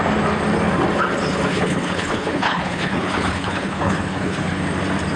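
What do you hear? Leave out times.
Caterpillar 345C UHD demolition excavator's C13 diesel engine running steadily under hydraulic load, with a high hydraulic whine that rises and falls as the boom moves. Scattered knocks and clatter from rubble under the bucket and tracks.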